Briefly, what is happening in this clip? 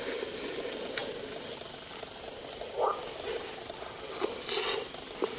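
Steady high-pitched chorus of night insects, with a few short soft scrapes and rustles of a knife cutting roast chicken on a wooden board and of chewing.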